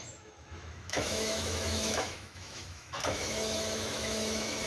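Cylinder honing machine running with its hone spinning in a tractor engine's cylinder bore, polishing the sleeve. It makes a steady motor hum with a grinding hiss, starts about a second in, stops briefly near the middle, then starts again and runs on.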